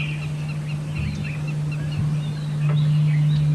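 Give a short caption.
Many small birds chirping and calling, with short high chirps scattered all through, over a steady low hum.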